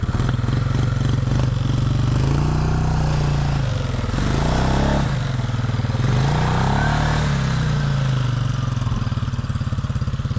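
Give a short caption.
CFMoto 500 ATV's single-cylinder four-stroke engine running under load as the quad is ridden.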